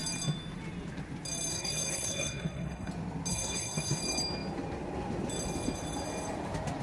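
Miniature railway passenger car rolling along its track with a steady low rumble. A high-pitched wheel squeal comes back about every two seconds and lasts about a second each time, four times.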